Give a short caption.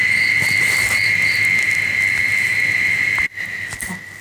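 Insects trilling: a steady high-pitched drone.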